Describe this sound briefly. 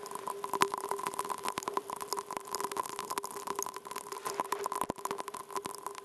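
Raindrops striking a GoPro's housing, sped up tenfold into a dense crackle of fast ticks over an even hiss, with a steady hum underneath.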